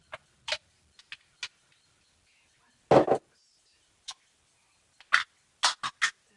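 Irregular clicks and knocks of plastic makeup cases and caps being picked up and handled on a table, with one louder clatter about three seconds in. A brief steady hummed tone near the end.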